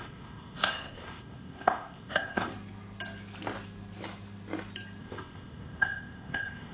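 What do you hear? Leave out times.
Metal fork clinking against a glass salad bowl as it picks and stirs through the salad: about fifteen irregular clinks, each with a short ring.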